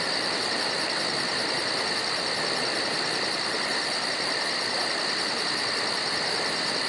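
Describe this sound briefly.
Steady high-pitched insect trilling, like crickets, with a faster pulsing chirr above it.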